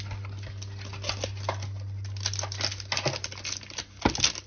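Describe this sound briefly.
A Topps Chrome trading-card box and its foil packs being torn open, the wrappers crinkling in irregular bursts of tearing and rustling.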